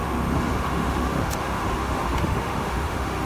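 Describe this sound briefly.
Motor scooter running steadily at cruising speed, with road and wind noise, heard from the rider's seat.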